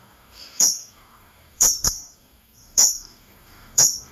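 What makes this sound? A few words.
lovebird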